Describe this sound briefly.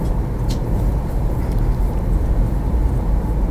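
Bubble gum being chewed right at a headset microphone, with scattered small wet clicks and two sharper snaps, over the steady low rumble of a moving train.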